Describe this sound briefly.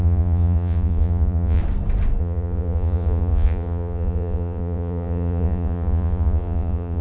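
Heard from inside an Alexander Dennis Enviro400 double-decker bus under way: a steady low engine and drivetrain drone, with a whine that rises and falls in pitch a few times. Frequent rattles and knocks come from the bodywork.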